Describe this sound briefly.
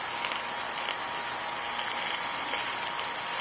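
Iguana meat sizzling over hot charcoal on a barbecue grill: a steady hiss with scattered crackles and pops from the juices and fat dripping onto the coals.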